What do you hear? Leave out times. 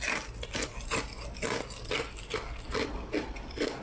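Clear ice cubes being worked loose from a plastic ice-cube tray by hand.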